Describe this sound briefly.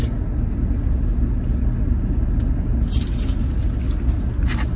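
Steady low rumble of a parked vehicle's engine idling, heard from inside the cabin.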